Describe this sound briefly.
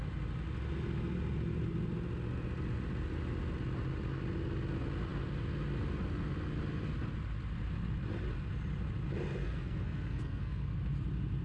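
Motorcycle engine running under way.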